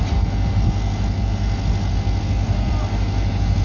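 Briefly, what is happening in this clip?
Heavy excavator diesel engines running steadily.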